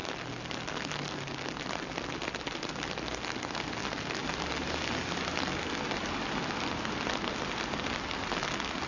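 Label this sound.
rain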